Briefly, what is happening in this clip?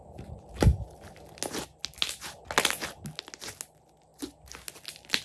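Thick glossy slime being stretched, squeezed and pressed by hand, giving off runs of sharp pops and crackles as air pockets in it burst.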